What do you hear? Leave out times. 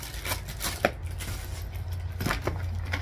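Plastic packaging crinkling and rustling as it is handled, with scattered small clicks and taps, over a low steady hum.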